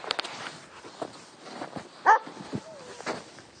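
A dog barks once, loudly, a little past two seconds in, with a fainter short sound about a second later, over scattered crunching and rustling of footsteps and handling in snow.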